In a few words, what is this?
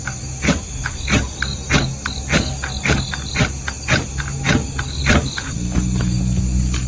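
insects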